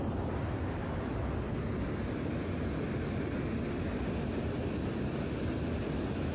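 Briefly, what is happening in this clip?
Ocean surf breaking and washing up onto a pebble shore, a steady rush of noise.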